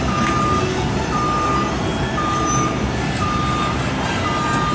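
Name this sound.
backup alarm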